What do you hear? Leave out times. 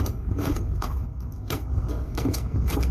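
A knife tapping a cutting board in quick, irregular strokes, slicing garlic.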